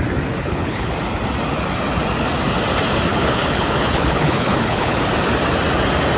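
Low-flying jet aircraft, taken for an RAF plane, heard as a steady roaring rush of noise that swells slightly midway.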